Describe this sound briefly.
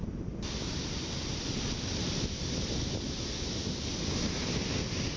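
Ocean surf breaking and washing onto the beach in a steady loud rush, mixed with wind buffeting the microphone.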